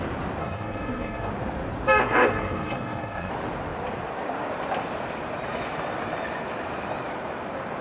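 A vehicle horn toots twice in quick succession, two short blasts a little under two seconds in, over steady background noise.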